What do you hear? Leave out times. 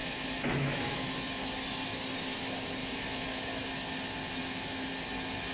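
A steady mechanical hum with several faint steady tones under it, from a running household machine.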